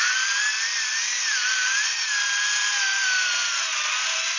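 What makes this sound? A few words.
power saw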